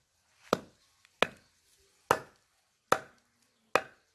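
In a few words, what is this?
stick striking soil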